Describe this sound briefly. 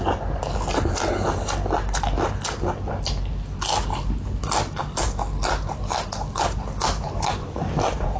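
Close-up eating sounds: chewing and biting into crunchy food, a quick irregular run of sharp crunches and mouth clicks.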